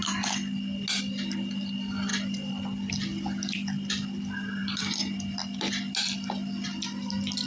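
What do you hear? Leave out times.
Metal spoon clinking and scraping against a plate at irregular intervals as a child scoops up instant noodles, over a steady low hum.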